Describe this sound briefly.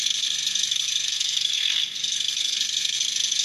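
ESU LokSound micro V4.0 sound decoder in an HOm model RhB Tm 2/2 tractor, playing a small diesel engine's running sound through the model's tiny speaker.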